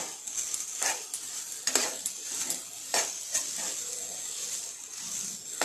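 Steel spoon mashing and stirring boiled potato in a nonstick pan, knocking against the pan about five times, the strikes roughly a second apart, with a soft squish of the potato between them.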